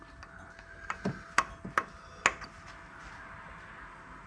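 A hammer striking a steel center punch against the staked ring of the rear axle lock nut on a Subaru hub. There are about five sharp metallic taps between one and two and a half seconds in, knocking the ring out of the axle's keyway slot.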